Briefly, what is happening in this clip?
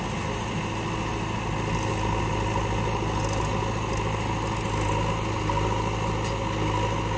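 Diesel engines of farm tractors and a JCB backhoe loader running steadily.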